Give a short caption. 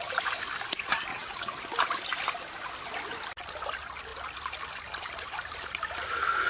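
Shallow stream running and trickling over rocks, with a few sharp clicks and knocks.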